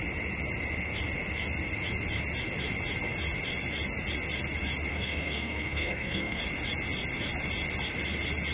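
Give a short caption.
Night chorus of crickets and frogs: a steady, dense, high-pitched drone with a rapid pulsing call running through it, over a faint low hum.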